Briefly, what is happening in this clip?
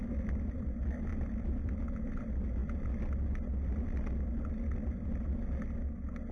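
Wind rumbling on a bicycle-mounted action camera's microphone while riding: a steady, loud, deep buffeting with no letup.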